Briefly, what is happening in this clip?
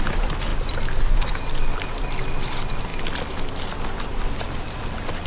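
Great Pyrenees puppies eating dry kibble from shallow bowls: irregular small clicks and rustles of kibble and pine chips, over a steady low rumble.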